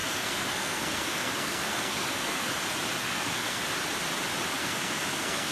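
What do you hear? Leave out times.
Water from a small waterfall rushing and splashing down a rocky cascade into a pool, a steady, even rush that does not change.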